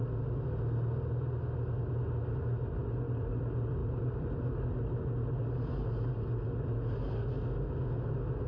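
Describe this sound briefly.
Engine of a Pure Stock dirt-track race car heard from inside the cockpit, running hard at a steady pitch.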